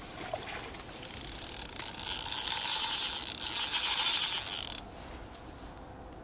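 Fishing reel ratcheting with rapid fine clicking for about four seconds as a hooked carp is played; it starts about a second in, dips briefly, and cuts off suddenly.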